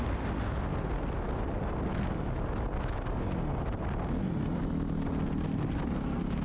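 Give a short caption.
Suzuki 450 dirt bike's single-cylinder four-stroke engine under way, its pitch rising and falling again and again with the throttle.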